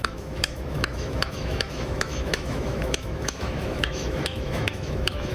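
Rapid repeated kisses, short lip smacks at an even pace of about two or three a second, planted on a bulldog's muzzle.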